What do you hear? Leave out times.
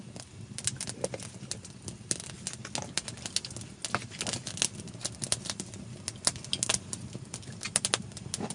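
Campfire of split firewood crackling.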